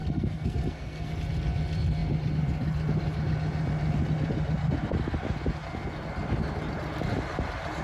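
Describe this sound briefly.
Steam locomotive hauling a passenger train past with a steady running rumble that grows as it nears.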